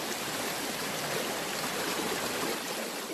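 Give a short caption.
Shallow stream rushing steadily over rocks.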